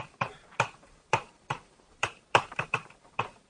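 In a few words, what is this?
writing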